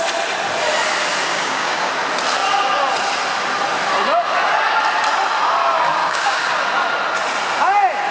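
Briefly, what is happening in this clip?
Ice hockey play in a crowded rink: a crowd of spectators chatting and calling out throughout, with occasional sharp knocks of sticks and the puck.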